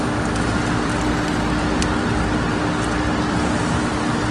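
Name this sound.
background hum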